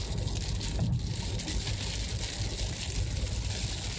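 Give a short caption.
Steady car-cabin noise while driving in rain: a low rumble of engine and road under the hiss of tyres on wet pavement and rain against the windshield.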